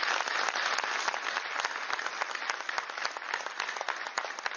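A large seated audience applauding, many hands clapping in a dense, steady patter that eases slightly toward the end.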